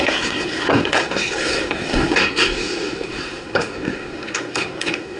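Plastic LEGO bricks clicking and clacking as a section of a large brick build is handled and moved: a scatter of sharp clicks, the loudest about a second in, with a run of lighter ones near the end.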